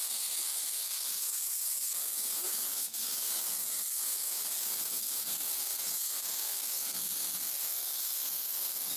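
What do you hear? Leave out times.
Binks Model 7 spray gun with a 1.8 mm fluid tip spraying a tack coat of single-stage acrylic urethane at about 25 psi.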